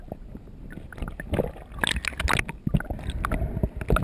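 Underwater water noise heard through a camera housing while diving, with a cluster of sharp clicks and knocks about halfway through.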